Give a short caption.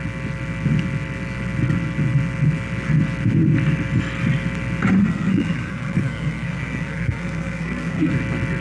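Steady electrical hum of the sound system, under faint, muffled voices from a waiting audience and a couple of soft knocks.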